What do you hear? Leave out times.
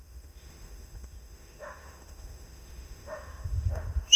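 A handler's sheepdog whistle commands.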